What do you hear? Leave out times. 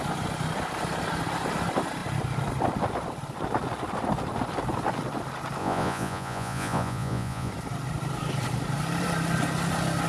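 Motorcycle engine running while riding along a road.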